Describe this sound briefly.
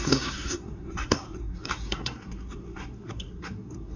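A person chewing and crunching food close to the microphone, with many short crunches throughout. Metal chopsticks and spoon clink against the dishes.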